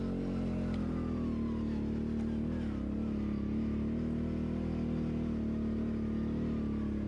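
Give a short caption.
ATV engine held at high, steady revs under hard load.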